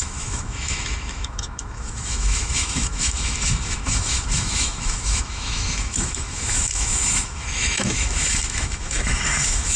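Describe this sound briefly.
Hand work in an engine bay: a screwdriver tightening a jubilee clip on a heater hose, with soft rustling and scraping and scattered sharp metal clicks.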